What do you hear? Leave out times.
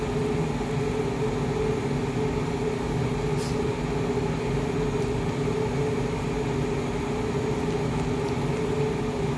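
Steady, unchanging hum of a running appliance.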